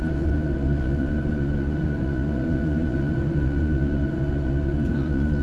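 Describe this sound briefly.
Inside the cabin over the wing, a Boeing 737-700's CFM56-7B jet engines run at taxi power: a steady hum of several held tones over a low rumble.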